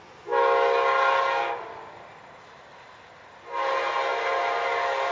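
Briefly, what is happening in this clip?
Amtrak GE P42DC locomotive's air horn sounding the grade-crossing pattern of long, long, short, long. The last long blast drops in pitch as the locomotive passes.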